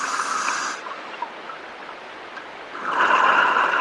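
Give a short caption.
A scuba diver breathing underwater through a regulator.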